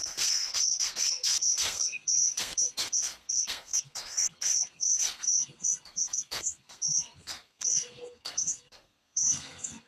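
Road bike on an indoor trainer pedalled all-out: a high chirping squeak repeating about twice a second, with quick noisy strokes in between.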